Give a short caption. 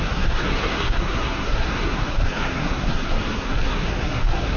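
Wind rumbling on the microphone over small sea waves washing and lapping against shore rocks, an even rushing noise that swells a little now and then.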